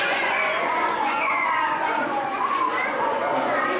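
Many voices talking over one another, children's among them: a steady murmur of chatter in a room.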